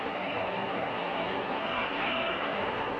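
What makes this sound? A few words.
jet engine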